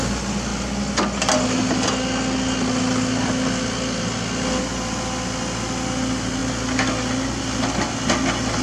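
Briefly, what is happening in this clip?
SANY SY75C mini excavator's engine running under working load while it digs soil. The engine note weakens and strengthens as the arm and bucket move, with a few sharp clanks from the bucket and linkage.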